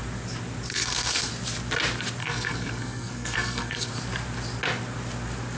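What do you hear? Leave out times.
A deck of reading cards being shuffled by hand: short bursts of card rustle and flicks.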